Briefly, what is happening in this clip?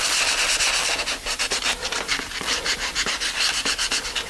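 Sandpaper on a sanding block rubbing along the trailing edge of a filler-coated model rocket fin in quick back-and-forth strokes.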